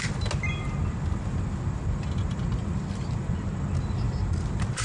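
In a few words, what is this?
drill snap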